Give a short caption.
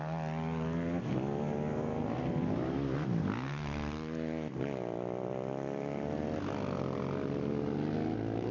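Racing quad bike engines revving hard as they pass, several machines overlapping, the pitch climbing and dropping over and over as they accelerate and shift gears.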